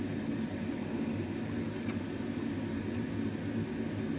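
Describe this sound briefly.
Steady mechanical whir and hum that runs without a break, with a few faint clicks from a plastic spatula stirring a pot of coconut-milk vegetable stew.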